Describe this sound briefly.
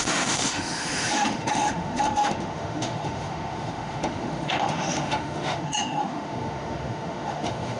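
MIG welder tack-welding small steel parts.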